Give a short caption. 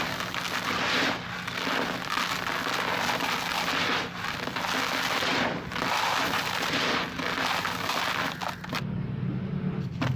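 Dry sand-cement clumps crushed and crumbled between bare hands in a tub, a gritty crunching and crackling with grit pouring down.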